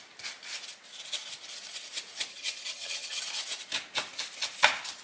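Flat paintbrush dry-brushing white acrylic onto rough plaster model rock: the nearly dry bristles scratch over the surface in quick, irregular strokes, with one louder stroke near the end.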